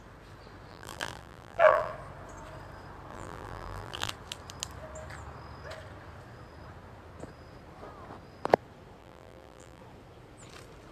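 A dog barks once about one and a half seconds in, the loudest sound here. A few sharp cracks of dry twigs and brush snapping underfoot come around the middle and once more later on.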